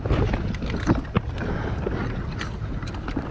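Wind buffeting the microphone of a camera worn up in a palm tree, with close rustling of palm fronds and a few sharp knocks, around a half and one and a half seconds in, as the climber moves among them.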